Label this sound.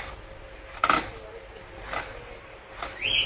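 kitchen utensils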